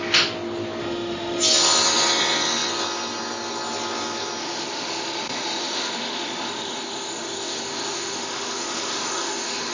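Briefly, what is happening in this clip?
JET jointer-planer running with a steady hum.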